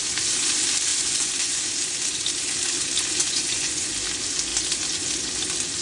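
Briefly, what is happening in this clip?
Sliced shallots, garlic and galangal sizzling in hot oil in a frying pan, a steady hiss with small pops and crackles.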